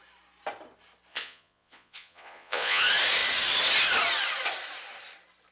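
A few light knocks as the wooden 1x6 board is set against the fence, then, about two and a half seconds in, a DeWalt sliding compound miter saw starts and cuts through the board for about two seconds, the sound dying away as the blade spins down.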